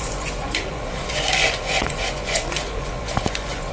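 Chopsticks tapping and scraping against a glass bowl while sliced raw meat is stirred into sauce, with soft squishing of the meat. There are a few sharp clinks: the loudest is about two seconds in, and two more come close together near the end.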